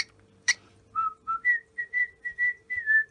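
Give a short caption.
Lutino cockatiel whistling a tune: a long run of short, clear whistled notes that step up and down in pitch, in several phrases. A few sharp clicks fall between the phrases.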